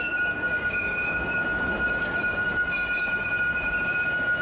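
Amusement-park scenic railroad train running, a steady rumble of the cars with a continuous high-pitched squeal from the wheels.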